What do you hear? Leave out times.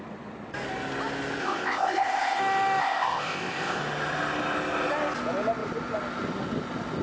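A motorboat's engine running over wind and water noise as the boat moves across the lake.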